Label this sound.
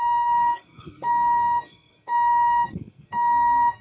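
level crossing buzzer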